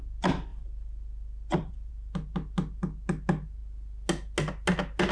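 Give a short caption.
A quick run of sharp clicks and knocks as hard glass and acrylic lantern lenses are handled and set down on a wooden workbench.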